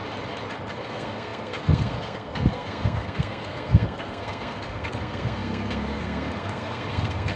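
Enamelled copper winding wire being pulled off a washing-machine motor coil and wrapped by hand: faint light ticks and a few dull knocks over a steady background rumble, with a low hum swelling for a couple of seconds near the end.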